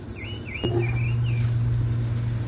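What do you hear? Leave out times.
Paratha sizzling faintly on a hot tawa.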